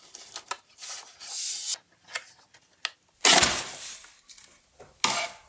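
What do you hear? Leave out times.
Handling noise as a Mac mini logic board assembly is pushed out of its aluminium case and lifted free: scraping, clicks and rustling in several short bursts.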